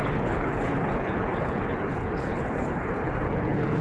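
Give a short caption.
Jet aircraft flying past.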